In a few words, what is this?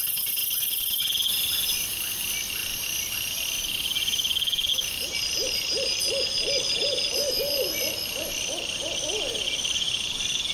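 insects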